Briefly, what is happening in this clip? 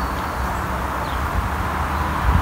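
Outdoor ambience: scattered faint bird chirps over a steady low rumble and hiss.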